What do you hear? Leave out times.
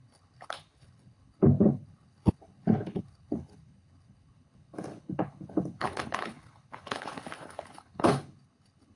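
Irregular knocks, clicks and rustling from small tools and objects being handled on a tabletop.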